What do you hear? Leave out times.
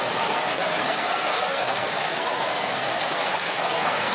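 Horse-drawn Gold State Coach rolling slowly: a steady rumble and clatter of its wheels on the road, mixed with the hoofbeats of the walking horses.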